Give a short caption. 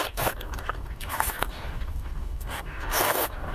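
Close-miked slurping of glass noodles in spicy soup.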